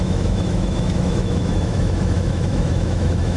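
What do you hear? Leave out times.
Cessna 206's piston engine and propeller droning steadily, heard from inside the cabin on approach to landing.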